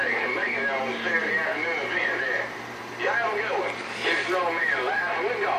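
Voices of CB operators coming over the air through a Galaxy Saturn base-station radio's speaker, a thin radio-sounding talk with short pauses and a faint steady hum underneath.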